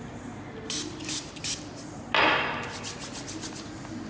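A few short hisses from a small spray bottle of hand sanitiser, then about halfway through a sharp knock as the bottle is set down on the stone countertop, followed by a run of light clicks.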